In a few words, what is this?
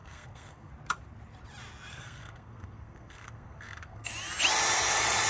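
power drill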